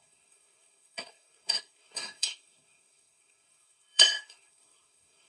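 A metal spoon clinking against a ceramic bowl and plate while dishing out pasta salad: four quick clinks about a second in, then one louder, ringing clink near the end.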